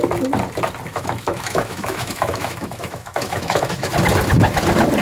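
Homing pigeons cooing in the loft, with scattered light taps and scratches. One low coo is louder about four seconds in.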